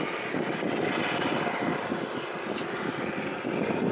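Cat Challenger MT765C rubber-tracked tractor's diesel engine running steadily under load as it pulls a Simba cultivator through the soil, with an uneven rattle over the engine.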